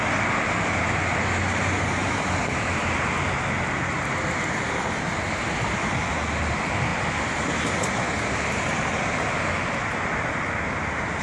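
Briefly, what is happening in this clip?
Steady road traffic noise from cars driving along a multi-lane street.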